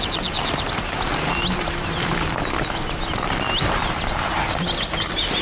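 Small songbirds singing: high chirps, short upward-sliding whistles and a quick run of notes, with a few soft rustles and knocks close by.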